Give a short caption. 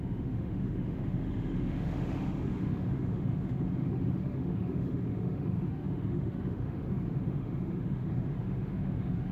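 Steady engine and road noise inside a small car's cabin as it drives along a city street, with a few passing vehicles swelling briefly and fading.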